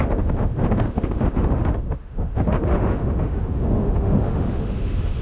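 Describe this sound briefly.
Honda motor scooter being ridden, its engine under heavy wind buffeting on the microphone.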